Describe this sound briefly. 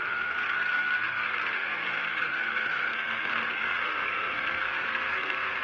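Racing VW Fusca (Beetle) air-cooled flat-four engine running hard, heard from inside the stripped cabin.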